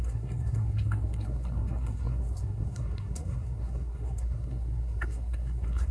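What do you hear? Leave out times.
A cat eating wet cat food from a plate: a steady run of small chewing and licking clicks, over a low steady rumble.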